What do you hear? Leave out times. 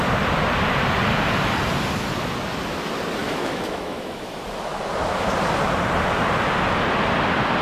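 Black Sea surf breaking on the beach.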